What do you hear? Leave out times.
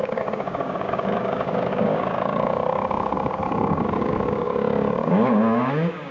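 Dirt bike engine running and revving under the stunt rider's throttle.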